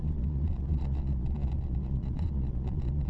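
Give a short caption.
Boeing 777-300ER on its takeoff roll, heard from the cabin.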